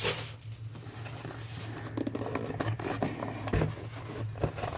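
Hands handling a white cardboard mailer box, fingers tapping and scraping on the card as the lid is pried open, with a sharp knock about three-quarters of the way in.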